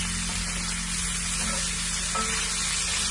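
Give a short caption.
Chopped boiled pork belly frying in a pan: a steady sizzle, with the meat stirred now and then.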